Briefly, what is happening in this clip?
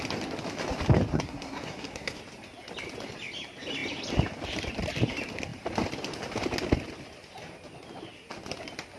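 Domestic pigeons flapping their wings in repeated flurries as they take off from the loft.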